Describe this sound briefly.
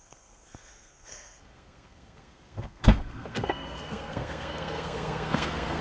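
Car door clicks open.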